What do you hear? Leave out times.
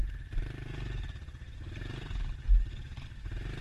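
Dirt bike engine running as the bike rides along a trail, rising and falling with the throttle. Several sharp low thumps are heard along the way.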